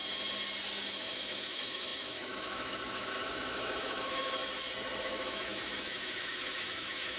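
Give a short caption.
Band saw running and cutting a curved outline through a thick wooden block: a steady, high-pitched whine with the hiss of the blade in the wood.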